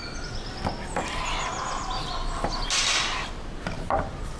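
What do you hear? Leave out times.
Knife slicing raw kidneys on a wooden cutting board, the blade knocking on the board at irregular intervals, with small birds chirping throughout.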